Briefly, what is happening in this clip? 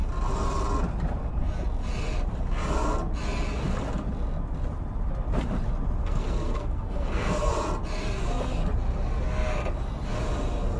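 Industrial canal-port ambience.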